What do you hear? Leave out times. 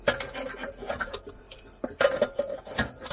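Adjustable spanner clinking and knocking on the heating element's large hex nut on a water heater tank as it is worked around, giving sharp metallic clicks at irregular intervals, some ringing briefly.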